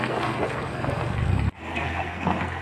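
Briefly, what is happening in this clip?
Fast-flowing, rain-swollen drainage ditch: a steady rush of muddy water.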